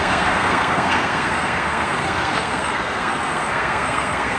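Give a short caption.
Steady rumble of a demolition site, with the diesel of a crawler crane working a clamshell bucket, and traffic noise.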